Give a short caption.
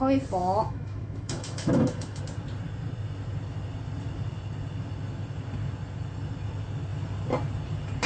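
Seasoning bottles handled over a steel stew pot.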